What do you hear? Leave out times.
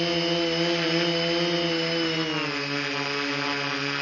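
Quadcopter's electric motors and propellers whining close to the onboard camera's microphone, the pitch drifting up and down as the throttle changes.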